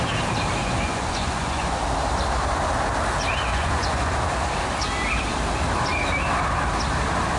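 Outdoor bird ambience: small birds give short, faint, high chirps every second or so over a steady low rumble of background noise.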